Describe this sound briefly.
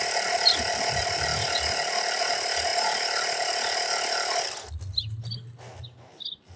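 Battery-powered portable electric tyre pump running steadily, inflating a moped's punctured inner tube so the leak can be found.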